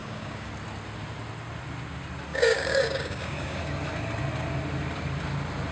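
Classic cars rolling past at low speed, their engines running in a steady low rumble that grows a little as the next car comes closer. About two and a half seconds in there is one short, loud sound over it.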